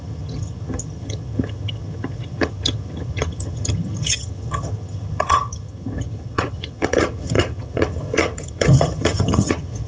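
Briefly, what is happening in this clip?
Biting and chewing a chunk of natural edible chalk.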